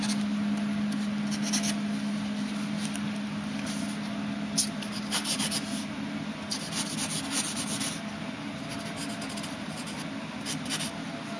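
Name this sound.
pencil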